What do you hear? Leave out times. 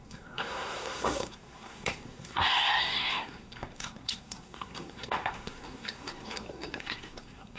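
A person chewing food close to the microphone.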